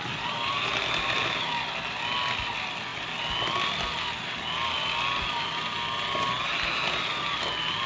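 Corded electric hand mixer running steadily, its beaters working through thick mashed purple sweet potato. The motor whine wavers up and down in pitch throughout.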